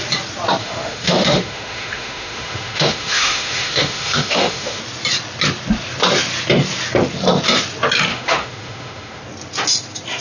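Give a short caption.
Stir-frying in a wok.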